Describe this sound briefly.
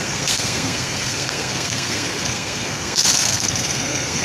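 Bamboo being cut.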